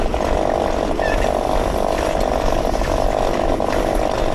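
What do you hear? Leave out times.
Steady rattling buzz from a bicycle being ridden along a paved path, unbroken as it rolls on, with low wind rumble on the microphone.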